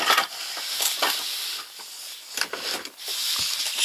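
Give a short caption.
Rustling and scattered light taps and knocks of hands handling a plastic toy pig on a wooden floor.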